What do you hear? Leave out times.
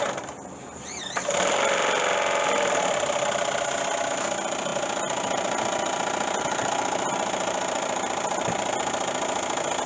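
Miniature oscillating two-cylinder steam engine (horizontally opposed, single-acting, 5 cc) running fast on steam from a propane-fired boiler: a steady, dense rattle of fast exhaust beats with steam hissing.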